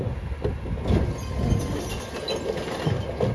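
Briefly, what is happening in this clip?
Mack LEU CNG rear-loader garbage truck with a McNeilus body packing recycling: irregular knocks and clatter from material going into the hopper and the packer, over the engine's rumble.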